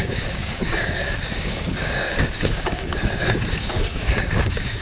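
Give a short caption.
Wind rumbling on the microphone of a camera on a moving mountain bike.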